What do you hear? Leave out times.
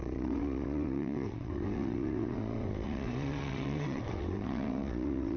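Motocross dirt bike engine revving up and falling back over and over as the rider rolls on and off the throttle and shifts through the corners and jumps.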